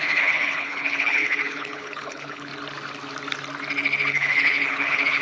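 Male black-spotted pond frog (tonosama frog) calling with its vocal sacs puffed out: a rough, rolling croak lasting about two seconds, then another starting about three and a half seconds in. A steady low hum runs underneath.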